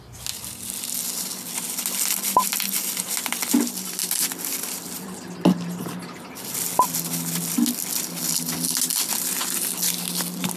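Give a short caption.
A plastic bag crinkling and crumpling as it is handled, with a few sharp clicks along the way and a low steady hum underneath.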